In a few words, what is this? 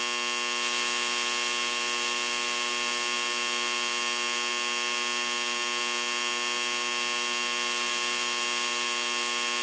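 drone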